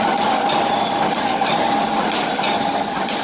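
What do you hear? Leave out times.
Automatic wire mesh welding machine running.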